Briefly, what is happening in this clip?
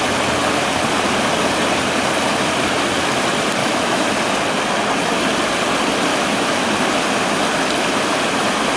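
Mountain stream water pouring in a small cascade over boulders into a pool: a steady rushing splash of water with no break.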